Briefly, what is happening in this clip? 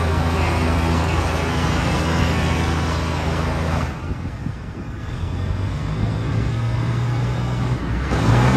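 Thai RHN diesel railcar heard from inside the carriage while underway: a steady engine drone with running noise.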